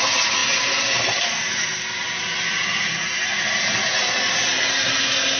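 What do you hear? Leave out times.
Small DC gear motors in a Tamiya gearbox driving a little two-wheeled robot across a laminate floor: a steady whirring hiss that swells and dips slightly.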